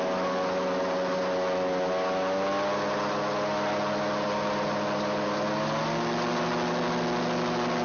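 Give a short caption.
RAF 2000 gyroplane's engine and pusher propeller running steadily.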